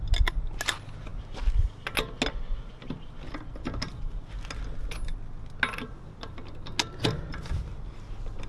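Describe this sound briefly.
Irregular metallic clinks and clicks of a socket and lug nuts being handled at a car wheel, some ringing briefly, with a low rumble at times.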